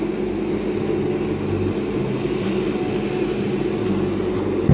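Steady fan hum with a faint low drone and hiss. Near the end come two quick, sharp knocks, a utensil tapping the metal cooking pot.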